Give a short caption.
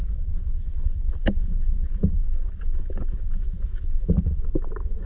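Muffled low rumble of water heard through a GoPro's waterproof housing while submerged, with scattered clicks and knocks.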